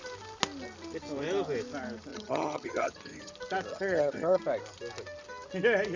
Meat sizzling on the fire, chatter around the fire.